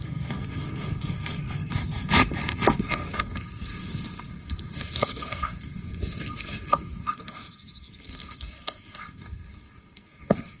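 A knife chopping bell peppers on a wooden cutting board: scattered sharp knocks of the blade striking the board, the loudest just after two and a half seconds in, with light scraping between cuts.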